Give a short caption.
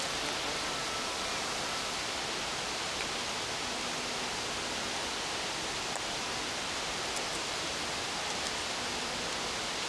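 Steady rush of a waterfall, an even wash of water noise.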